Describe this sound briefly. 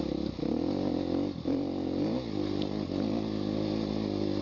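Enduro motorcycle engine running hard, its pitch rising and falling with the throttle.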